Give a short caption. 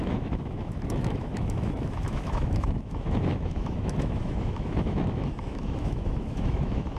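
Wind buffeting a helmet-mounted camera's microphone on a fast mountain-bike descent, with tyres crunching over loose rock and the bike rattling and clattering over the bumps.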